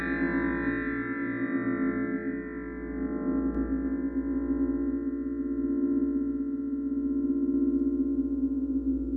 Soundscapes > Nature
The resonant sound of a large car spring after being struck by a hammer. Long, multi-timbral, resonant tail, 25 seconds.